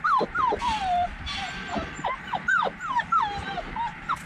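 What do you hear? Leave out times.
American Collie puppies whimpering.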